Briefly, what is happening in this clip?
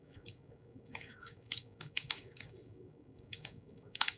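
Plastic Lego bricks clicking and snapping together as pieces are pressed onto a model and picked from a loose pile, in scattered irregular clicks. A few louder, duller knocks come in among them.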